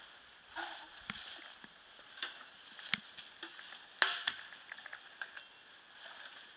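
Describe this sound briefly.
Dry bamboo stems and leaves crackling and snapping as a cut bamboo culm hung up in the grove is pushed and pulled with a pole.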